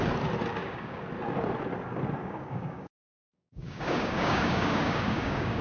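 Thunderstorm: a loud thunderclap breaks right at the start and rolls on with rain. It cuts off to total silence for about half a second a little past two and a half seconds in, then a second thunder roll comes in loud and rumbles on with rain.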